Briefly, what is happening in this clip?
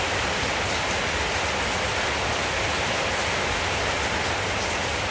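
Steady rushing noise like rain or running water.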